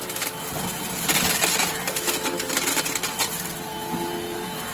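Riccar 8905 vacuum cleaner running with a steady motor whine while debris crackles and rattles as it is sucked up.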